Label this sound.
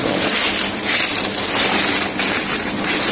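plastic bag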